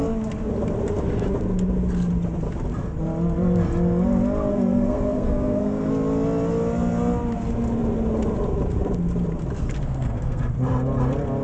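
Renault Clio 3 RS's 2.0-litre four-cylinder engine running hard under load, heard from inside the cabin, its pitch climbing and dropping several times as the car accelerates and backs off, with a sharp dip and climb near the end.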